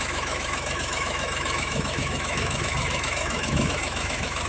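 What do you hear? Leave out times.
Swaraj 960 FE tractor's three-cylinder diesel engine running under load as the tractor tries to drive its rear wheel out of deep mud.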